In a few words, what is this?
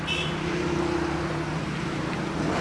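bus engine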